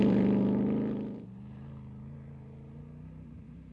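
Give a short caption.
Cross-country rally buggy engine revving hard as the buggy drives through sand, its note rising and falling with the revs. It comes in two loud stretches that each cut off suddenly.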